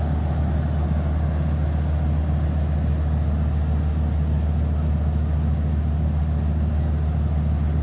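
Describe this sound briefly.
Hitachi 210 excavator's diesel engine running steadily at a low idle.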